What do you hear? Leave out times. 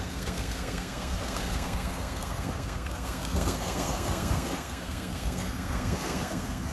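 Wind buffeting the microphone over small waves lapping against a rock riprap shoreline and a concrete boat ramp, with a faint steady low hum underneath.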